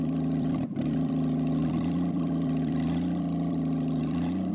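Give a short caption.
Homemade hot-rod speedster's engine running just after starting.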